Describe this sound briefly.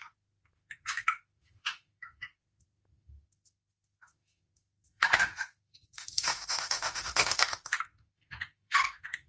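Velcro-joined plastic toy fruit pieces being handled and cut apart with a plastic toy knife: scattered clicks and taps of hard plastic, with rasping velcro rips.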